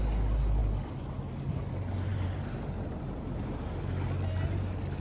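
Tour boat's engine running at low idle with a steady low hum, under the rushing of wind and choppy sea. Heavy wind rumble on the microphone drops away about a second in.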